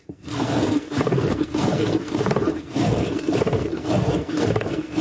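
A wooden churning stick twirled back and forth in a churn of frothy buttermilk: a loud, rhythmic swishing and sloshing that starts about half a second in and keeps an even, quick beat. Butter flecks are forming as the milk is churned.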